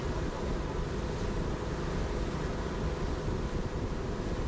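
Boat engine running steadily with the boat under way, with wind on the microphone.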